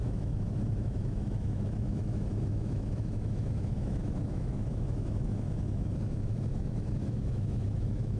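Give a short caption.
Light propeller aircraft's engine and propeller droning steadily, heard from inside the cabin, with a low hum that holds one pitch throughout.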